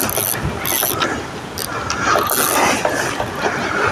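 Spinning reel working in short, irregular bursts of whirring and clicking while a hooked carp pulls against the line.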